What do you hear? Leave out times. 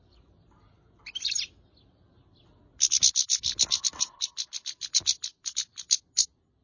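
Female European goldfinch calling in short bursts of rapid, twittering high notes, about nine bursts with pauses between them. The uploader takes these calls for the bird being angry at the camera held close to its cage.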